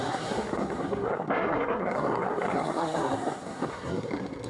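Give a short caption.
Two-stroke chainsaw running in a tree, its pitch rising and falling again and again as it revs and labours through the cut.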